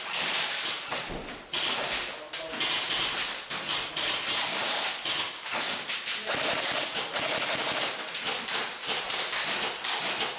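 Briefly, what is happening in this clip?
Airsoft guns firing in long rapid runs, a dense rattle of sharp clicks and taps.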